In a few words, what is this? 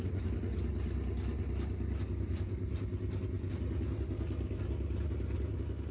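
race car engine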